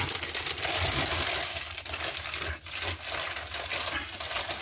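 Plastic packaging crinkling and rustling as it is handled, an irregular run of small crackles.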